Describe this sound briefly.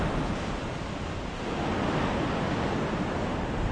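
Steady rain falling on wet paving and puddles, an even hiss, with a few brief low thumps on the microphone.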